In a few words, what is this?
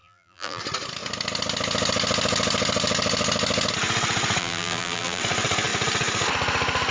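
water pump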